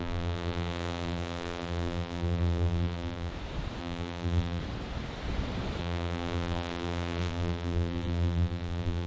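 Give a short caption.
Rough surf breaking and splashing against a jetty in a storm, with strong wind buffeting the microphone; the rushing swells and eases, with louder hissing surges now and then.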